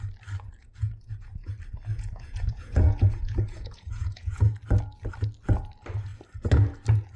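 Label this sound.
dog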